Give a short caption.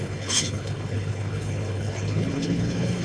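New Holland T7040 tractor's six-cylinder diesel running steadily, heard from inside the cab while it drives out the umbilical slurry hose off the reel.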